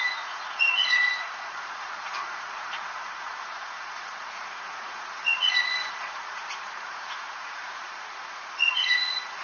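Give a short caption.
Blue jay giving its squeaky-gate, or rusty pump-handle, call.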